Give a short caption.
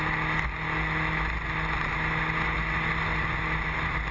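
Motorcycle engine heard from an onboard camera, holding a steady note for most of the time.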